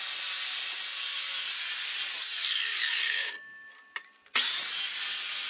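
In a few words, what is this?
miter saw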